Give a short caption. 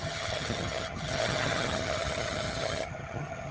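Electric wood lathe running with a steady hum while a hand-held turning chisel cuts the spinning wood.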